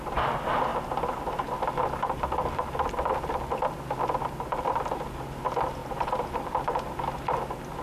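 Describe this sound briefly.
Sea turtle hatchlings scrabbling in a shallow plastic tub of water, their flippers tapping and scraping on the plastic in a dense, irregular patter of small clicks.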